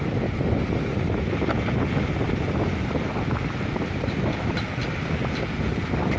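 Strong wind buffeting the microphone in gusts, over the wash of surf breaking on a pebble shore.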